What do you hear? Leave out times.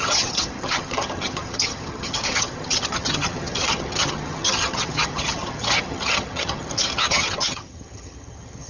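A thin metal spatula scraping and stirring tile grout in a small metal bowl, mixing it into a stiff paste for filling screw holes.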